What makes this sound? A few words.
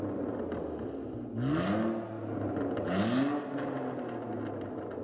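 car exhaust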